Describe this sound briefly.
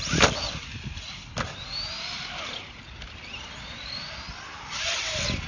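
Arrma Granite 4x4 brushless RC monster truck driving hard: its electric motor whines up and down in pitch as it speeds up and slows, with several sharp knocks as it lands jumps on the concrete.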